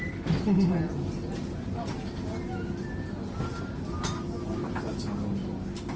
Tram Line 1, Amsterdam
Interior of Tram Line 1 in Amsterdam.